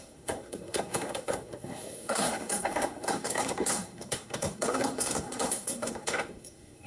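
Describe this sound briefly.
Ratchet wrench clicking in quick runs as the 10 mm bolts holding the plastic recoil starter housing of a Kawasaki mower engine are undone, with bolts and housing clattering; a louder clatter comes late on as the housing is handled.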